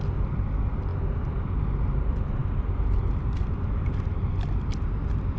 Plänterwald, Berlin, Germany - lapping waves, concrete wall, cement factory
river Spree
Sonopoetic paths Berlin